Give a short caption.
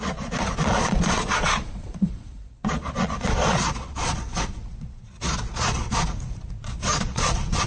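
Knife slicing raw potatoes and an onion on a metal cutting sheet: repeated scraping, slicing strokes, with a few sharp taps of the blade against the metal.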